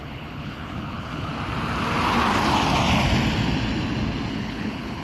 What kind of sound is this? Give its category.
Soundscapes > Urban